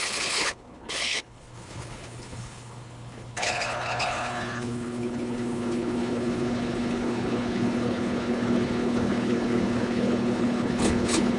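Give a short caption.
Several short scraping rubs as the sheet-metal case of a White Westinghouse WWHR3010 fan-forced radiant heater is worked back into place.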